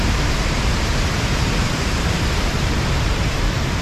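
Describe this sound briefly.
Loud, steady rush of a large waterfall and white-water river rapids close by.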